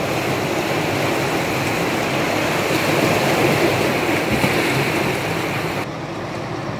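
Small sea waves washing against a rocky shore, a steady rush of surf that swells about three and a half seconds in and turns duller near the end.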